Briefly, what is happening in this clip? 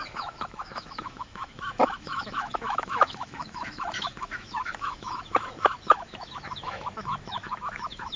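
Free-range chickens and Muscovy ducks feeding together in grass: a steady stream of quick, rapid clucking and chattering calls.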